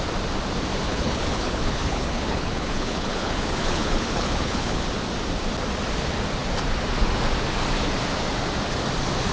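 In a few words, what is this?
surf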